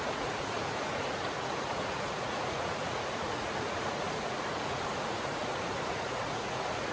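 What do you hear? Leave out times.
Shallow rocky mountain stream running over stones and small riffles: a steady, even rush of water.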